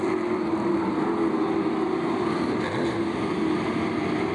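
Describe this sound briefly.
Sportsman dirt-track race cars running at speed around the oval, their engines making a loud, steady drone. The pitch rises and falls as the cars lap the track.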